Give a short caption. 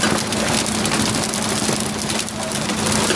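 A heap of freshly landed dolphinfish and tuna flapping and slapping on a wet boat deck and against each other: a dense, continuous patter of wet slaps.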